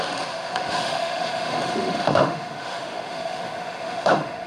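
Beef tendon, garlic and green onion stir-frying in a wok: a steady sizzle with a constant hum under it, and two loud knocks of the spatula against the pan, about two and four seconds in.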